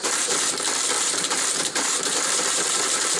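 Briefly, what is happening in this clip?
1939 Lorenz T36Lo teleprinter running: a fast, dense mechanical clatter of its printing mechanism.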